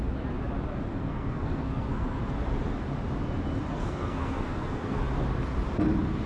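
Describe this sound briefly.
City street ambience: a steady low hum of traffic.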